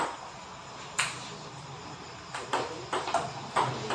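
Table tennis ball clicking off the paddles and table in a rally. There are two sharp hits about a second apart, then a quicker run of clicks from about two and a half seconds in.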